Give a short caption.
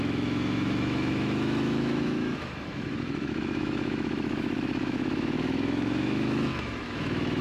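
Triumph Scrambler's parallel-twin engine accelerating hard.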